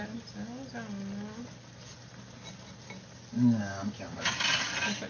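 Tin mackerel stew sizzling steadily in a frying pan on the stove. From about four and a half seconds in, a spoon scrapes and clinks against the pan and dishes as the food is stirred and dished out.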